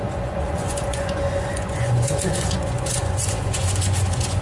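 Wax paper and aluminium foil crinkling as a burrito is folded on them, a run of crisp rustles starting about two seconds in, over a steady low hum.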